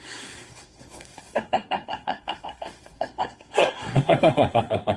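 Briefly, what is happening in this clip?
Thin plastic food-handling gloves crinkling and rustling as gloved hands press and shape sushi rice.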